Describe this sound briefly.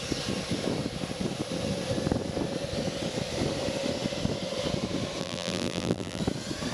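Jet airliner engines at high power on the runway: a loud, steady roar.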